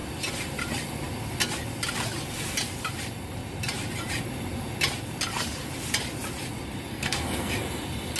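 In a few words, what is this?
wok stir-frying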